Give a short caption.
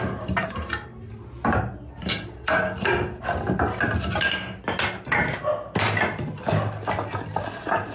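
Scrap wooden boards and frame pieces knocking and clattering together as they are picked up and stacked on a concrete floor, in irregular bursts of sharp knocks.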